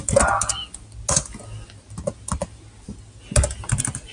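Typing on a Chromebook keyboard: irregular keystroke clicks, with one louder key press about a second in.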